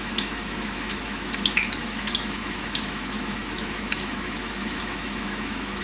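Hot oil in a saucepan on the stove sizzling, with scattered small pops and crackles over a low steady hum, as a pumpkin fritter fries.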